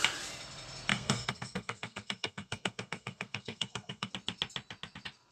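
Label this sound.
hand tool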